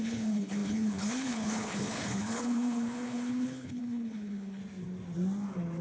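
Ford Fiesta rally car's engine running hard at high revs as the car passes, the note dipping and rising again several times as it brakes and accelerates through a tight bend.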